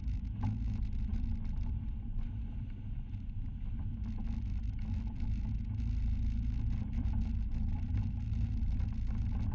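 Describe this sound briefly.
Side-by-side UTV engine running steadily as the vehicle drives over a rough, rocky trail, with frequent short clicks and knocks from the rough ground and the body rattling.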